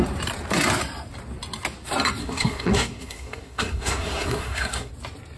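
Irregular knocks and clunks of heavy steel coil springs being worked by hand into their seat on a Budd RDC rail car's truck equaliser, the loudest about three seconds in.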